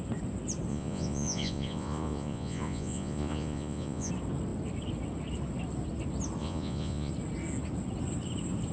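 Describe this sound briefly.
Outdoor ambience with a steady background hiss, a steady high whine and scattered short bird chirps.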